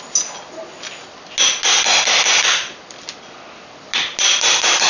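A hammer tapping a steel chisel to chip a recess in a plastered wall for the electrical cable, so the wire can lie flat under the socket. The metallic taps come in two quick runs: the first about one and a half seconds in, the second near the end.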